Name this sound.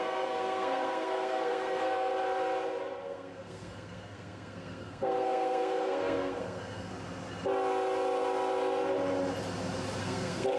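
train horn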